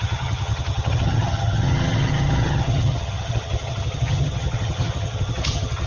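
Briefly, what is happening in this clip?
Honda CRF150L's single-cylinder four-stroke engine running at low revs as the dirt bike is ridden slowly over a rocky trail.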